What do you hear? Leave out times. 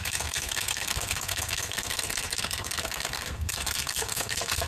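Army Painter Speedpaint dropper bottle being shaken hard, the mixing balls inside rattling in a rapid stream of clicks to mix the unshaken paint.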